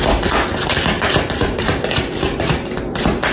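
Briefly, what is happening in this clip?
A deck of tarot cards being shuffled by hand.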